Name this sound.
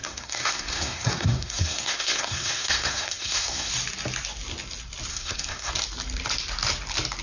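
card pack wrapper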